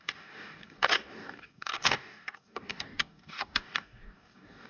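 A quick, irregular series of sharp clicks and rattles, with quieter rustling between them.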